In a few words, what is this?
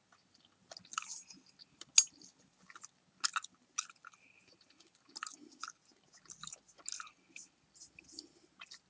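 gum chewing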